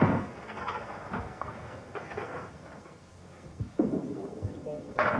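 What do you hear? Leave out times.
A candlepin bowling ball strikes a rack of wooden candlepins.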